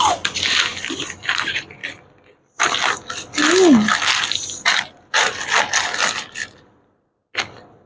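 Plastic snack wrapper crinkling and crackling as it is handled, in four bursts with short pauses between, and a brief hum from her voice about three and a half seconds in.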